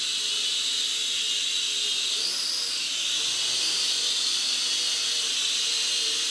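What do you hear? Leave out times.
SKRC Q16 mini quadcopter's motors and propellers whining in flight. The high pitch wavers up and down as the throttle changes.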